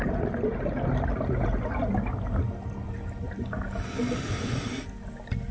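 A scuba diver's exhaled bubbles rushing and gurgling from the regulator, with a sudden start and lasting about six seconds. A higher hiss comes briefly near four seconds in, and a second exhalation begins at the end.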